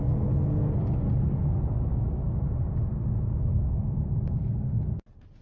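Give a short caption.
Ford Taurus 3.5-litre V6 pulling hard under acceleration at highway speed, heard from inside the cabin, its pitch slowly climbing.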